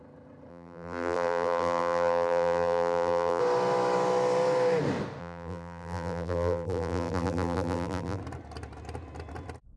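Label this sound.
truck engine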